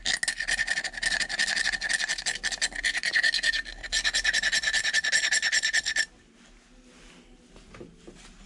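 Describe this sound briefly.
A hobby knife blade scraping the jagged broken rim of a mug in rapid repeated strokes, trimming the broken edge down, with a thin squeaky ring to each stroke.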